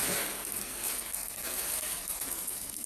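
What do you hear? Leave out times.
Rain pattering steadily.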